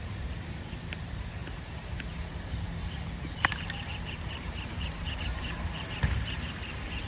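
A cricket bat strikes a tennis ball once, a sharp crack about three and a half seconds in, on a shot that goes for six. Soon after, a high chirp starts repeating about four times a second over a low wind rumble.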